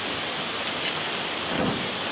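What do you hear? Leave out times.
Steady rushing of a stream, an even hiss of running water, with scattered clicks, knocks and clinks on top.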